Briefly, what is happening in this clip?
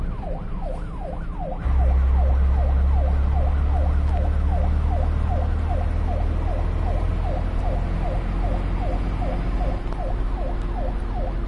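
Fire engine's siren in fast yelp mode, heard from inside the truck's cab.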